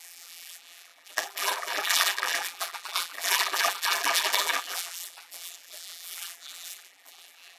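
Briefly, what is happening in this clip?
Metal hand plane shaving across a laminated wooden benchtop in quick back-and-forth strokes, a scraping hiss with a metallic edge.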